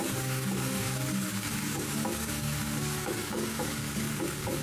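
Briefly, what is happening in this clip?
Chopped onions sizzling in hot oil in a frying pan as they are stirred.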